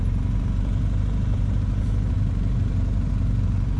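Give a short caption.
Off-road vehicle engine running steadily with no clear revving.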